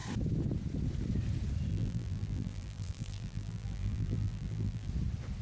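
Wind buffeting the microphone outdoors: an uneven low rumble that rises and falls, then cuts off suddenly at the end.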